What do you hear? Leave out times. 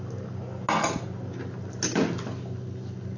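Metal ladle clinking against the side of a metal cooking pot while stirring simmering khichdi: about five sharp knocks at uneven intervals over a faint steady hum.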